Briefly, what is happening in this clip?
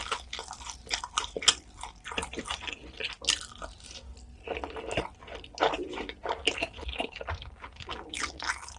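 Close-miked chewing of sauce-coated fried chicken: wet mouth sounds with many small, sharp crunching clicks.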